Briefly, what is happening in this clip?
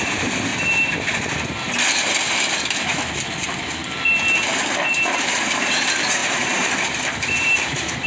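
Takeuchi TL10V2 compact track loader's diesel engine running as it works back and forth, its backup alarm beeping in several runs while it reverses. The steel bucket scrapes and crushes a sheet-metal filing cabinet.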